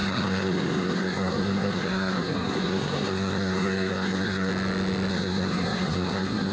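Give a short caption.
Electric motor and propeller of a Flite Test Nutball foam-board RC plane, heard from on board: a steady whine over a broad rush of noise.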